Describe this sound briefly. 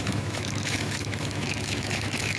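Clear plastic bags crinkling and crackling in irregular bursts as they are handled and lifted out of a cardboard box, over a steady low hum.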